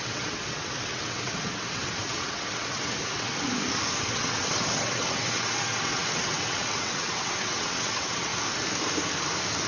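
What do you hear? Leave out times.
KATO N-gauge KiHa 283 series model train running along its track.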